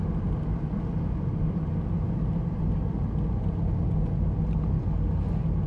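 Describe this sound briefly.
Car driving at a steady speed, heard from inside the cabin: a steady low engine hum mixed with tyre and road rumble.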